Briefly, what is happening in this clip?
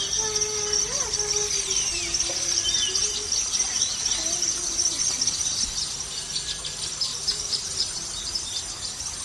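Birds chirping and singing, many short calls and quick sweeping notes, over a steady high-pitched background drone, with lower, wavering calls heard now and then.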